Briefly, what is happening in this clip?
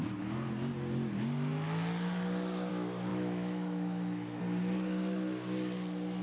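Monster truck engine revving up and down over and over as the truck drives and slides on grass.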